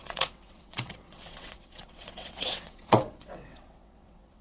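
Wrapper of a smoked and basted beef hide dog chew crinkling and tearing as it is pulled open by hand, in a few short, sharp rustles that die down near the end.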